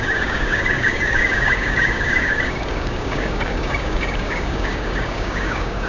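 Steady rush of water from the dam's spillway, with a high, even buzzing trill that stops about two and a half seconds in.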